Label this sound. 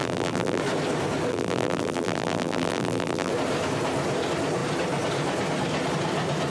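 steam whistle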